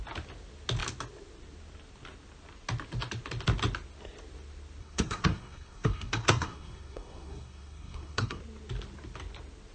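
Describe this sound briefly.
Typing on a computer keyboard: quick runs of keystrokes in irregular bursts with short pauses between them.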